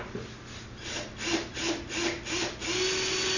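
Cordless drill boring a hole in a plastic bottle: it is pulsed in several short bursts to start the hole without the bit skating off, then runs steadily for just over a second with a constant motor whine.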